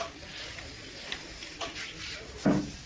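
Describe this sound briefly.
Scattered metal clinks and knocks of tools and engine parts being handled.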